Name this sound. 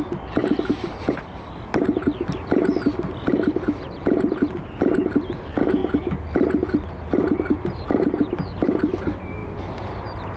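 model engine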